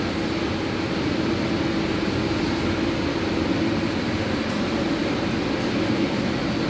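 Steady rumbling machinery noise with a low hum, typical of an indoor pool room's air-handling system, with no change in level.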